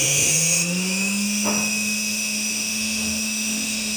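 555-size brushed DC motor, rewound with thicker 20-gauge copper wire, running at very high speed: its hum rises in pitch over the first second or so as it spins up, then holds steady with a high whine over it.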